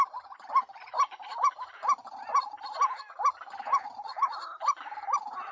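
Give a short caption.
Female white-breasted waterhen calling.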